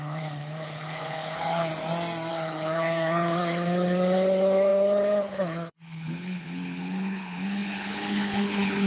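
Historic rally cars' engines accelerating hard up a hillclimb road. The first engine note climbs steadily for about six seconds and breaks off abruptly. A second car's engine follows, held at high revs.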